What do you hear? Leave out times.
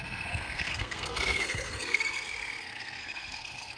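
Radio-controlled stadium truck's 27-turn Axial electric motor and drivetrain whining, the pitch rising and falling again and again as the throttle is worked.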